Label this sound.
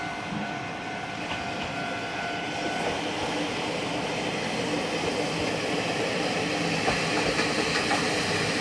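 diesel railcar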